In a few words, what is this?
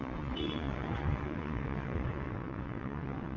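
road traffic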